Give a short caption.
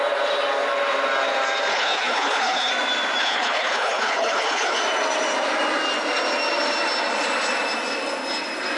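A Bombardier CRJ-100 regional jet's two rear-mounted General Electric CF34 turbofans running at takeoff power as it lifts off and climbs away. A dense jet rush carries several whining tones that slowly drop in pitch as it passes.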